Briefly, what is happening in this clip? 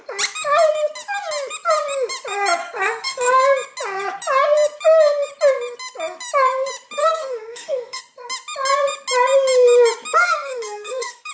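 Alaskan malamute crying: a near-continuous string of high, wavering whines that bend up and down in pitch.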